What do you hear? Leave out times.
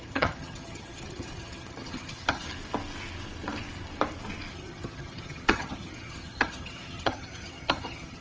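Stir-frying eggplant and chili paste in a stainless steel wok: a steady sizzle of frying.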